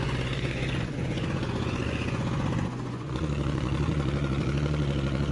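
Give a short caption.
Tractor diesel engine running steadily as the tractor drives through mud and water.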